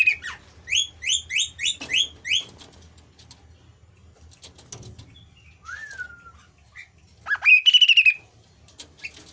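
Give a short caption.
Caged kasu-kasu songbird singing.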